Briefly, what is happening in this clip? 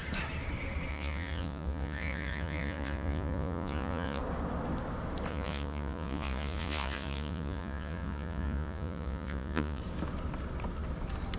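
Steady low rumble and hiss of wind and water on the microphone, broken by a few short knocks.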